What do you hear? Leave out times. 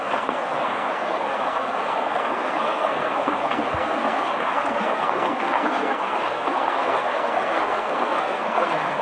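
Shallow stream running over stones, a steady rush of water.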